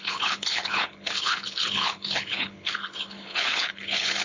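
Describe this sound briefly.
Fingers scraping and crumbling thick freezer frost: rapid, irregular crunchy scrapes and crackles, stroke after stroke.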